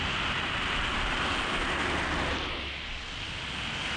Sound effects > Vehicles
Car00062808CarMultiplePassing
rainy, automobile, car, field-recording, vehicle